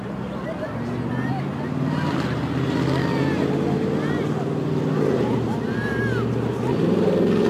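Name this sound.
vehicle engine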